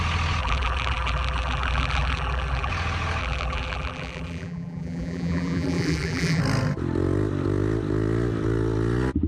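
Engines of off-road vehicles running and revving in a string of short clips, with abrupt cuts about four and a half, six and a half and nine seconds in. Near the end an engine revs up and down in quick swells.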